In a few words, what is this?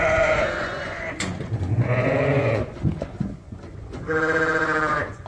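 lamb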